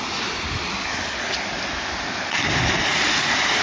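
A person plunging into a deep rock pool: one big splash about two and a half seconds in, over the steady rush of a small waterfall.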